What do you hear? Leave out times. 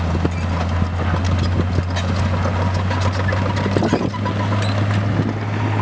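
Caterpillar D4C crawler bulldozer working: its diesel engine runs at a varying pace, speeding up and dropping back several times.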